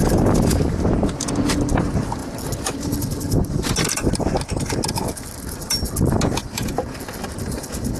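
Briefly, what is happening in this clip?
Ratchet wrench clicking in quick runs as the gearbox bellhousing bolts are undone, with metallic clinks and a few louder knocks of tools and bolts against the gearbox casing.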